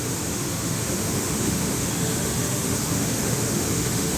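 Truck-loading belt conveyor running, carrying a sack up into a truck: a steady mechanical hum with a hiss over it.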